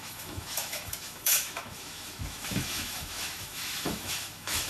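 Hard plastic toys being handled and put back on a table: scattered clicks and knocks. The sharpest click comes about one and a half seconds in, and a few dull thumps follow around the middle.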